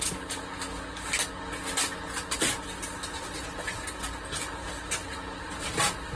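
A few scattered light clicks and knocks, the loudest about two and a half seconds in and another near the end, over a steady low hum.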